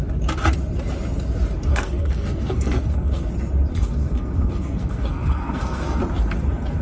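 Eating sounds in a car: scattered light clicks of utensils against food containers and some chewing, over a steady low rumble inside the car.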